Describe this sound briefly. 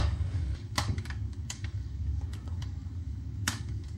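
Firewood crackling as it burns in the firebox of a Technolit Avangard P2 Uragan wood-burning sauna stove: faint, scattered sharp snaps at irregular intervals over a low steady hum.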